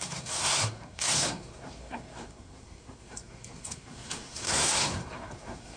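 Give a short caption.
Hand knitting machine being worked: short sliding, rattling strokes of its carriage and needle bed. A few come singly.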